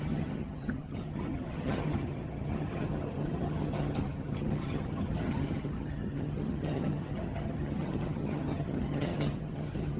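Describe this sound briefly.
New York City subway R46 train running through a tunnel, heard from inside the car: a steady loud rumble of wheels on the rails with irregular clicks over rail joints.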